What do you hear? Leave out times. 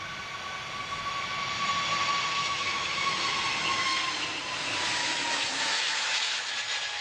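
Airbus A320neo's twin turbofan engines at take-off thrust during the take-off roll.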